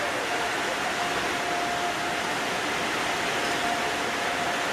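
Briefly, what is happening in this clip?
Touchless car wash's overhead blower dryer running: a loud, steady rush of air with a steady whine under it.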